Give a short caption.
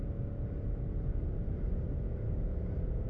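Citroën DS5 BlueHDi 180's 2.0-litre four-cylinder turbodiesel, heard from inside the cabin, under hard acceleration from a standstill.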